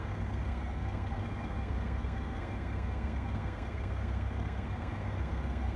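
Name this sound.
construction machinery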